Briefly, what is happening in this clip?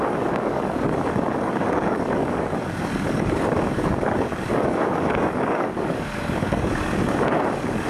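John Deere 310D backhoe loader's diesel engine running steadily while the backhoe boom and bucket are worked on the hydraulics.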